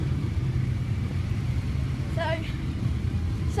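Low, steady rumble of motorcycle engines idling in a waiting queue. A voice is heard briefly in the middle.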